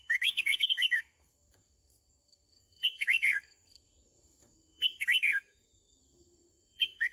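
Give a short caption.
Red-whiskered bulbul singing.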